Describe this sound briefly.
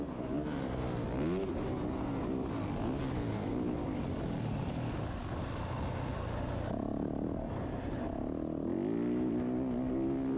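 A 2024 Yamaha YZ450F's 450 cc single-cylinder four-stroke engine at full race pace, heard close up from on board. The revs climb and drop again and again as the throttle opens and closes through the track's turns and jumps.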